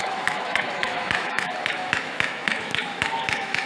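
Hands clapping in a steady, even rhythm, about four claps a second, with a faint held tone underneath.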